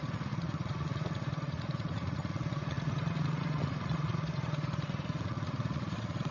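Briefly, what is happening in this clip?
Small motorcycle engine running steadily at low speed while towing a hand-steered hoe through field soil.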